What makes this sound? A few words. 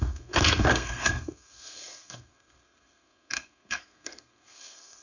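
chainsaw parts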